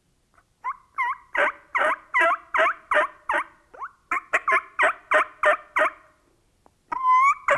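Diaphragm mouth turkey call blown in turkey yelps, each note breaking from high to low. A run of about eight evenly spaced yelps is followed by a short pause, then a quicker run, then a longer call near the end.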